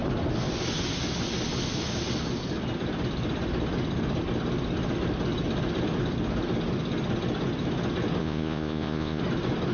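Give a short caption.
ALCO S4 and S7 switcher locomotives' turbocharged six-cylinder 539 diesel engines idling steadily.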